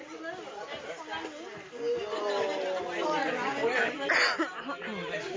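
Several people chattering and talking over one another, louder in the second half, with a short sharp rustle about four seconds in.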